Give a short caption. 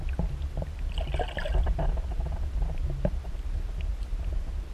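River water heard through a camera held underwater.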